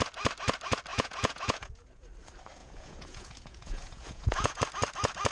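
AK-style airsoft rifle firing fast strings of shots, about seven a second, each shot a sharp crack with a short metallic ping. It stops about one and a half seconds in and starts again a little before the end.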